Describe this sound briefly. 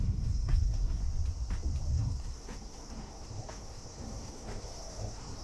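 A steady, high-pitched drone of insects singing.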